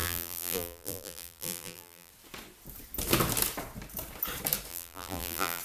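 Weimaraner x German shorthaired pointer puppy playing with a balloon: irregular scuffles and knocks with a few short high sounds, loudest about three seconds in.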